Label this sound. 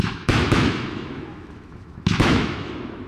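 fireworks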